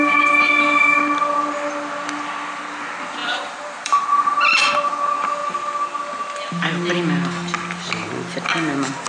Tisto sončno popoldne sem s prijateljico v centru Nove Gorice snemal sejo Bioloških Ritmov in Signalov Goriških Vrtnic. Ritmi in frekvence so se skozi čas spreminjale, kar nama je lepo dalo vedet v kakšnem vzdušju so takrat bile vrtnice. Posnetek v živo je dolg priblizno eno urco, uraden posnetek (brez zvokov okolice, zivali, ljudi in avtomobilov) bo naknadno tudi še objavljen v boljši studijski zvočni kvaliteti.
Več informacij o poteku snemanja in strukturah Bioloških Ritmov Vrtnic iz tistega popoldneva bodo še naknadno objavljene tudi na moji spletni strani..
Slovenija, 4 August, ~17:00